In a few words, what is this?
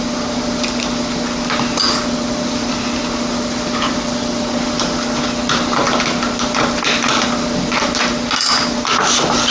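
handling noise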